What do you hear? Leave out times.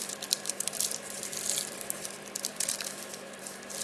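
Disposable plastic piping bag crinkling as it is squeezed and twisted to pipe choux pastry dough, with irregular crackles throughout.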